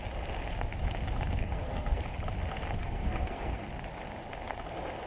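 Mountain bike tyres rolling over a dirt forest trail, with a crackle of small ticks from grit and twigs under the wheels over a low rumble.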